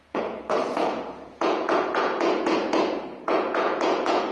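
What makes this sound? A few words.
tapping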